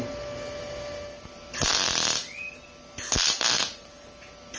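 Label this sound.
welding arc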